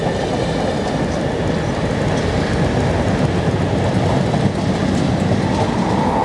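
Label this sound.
diesel train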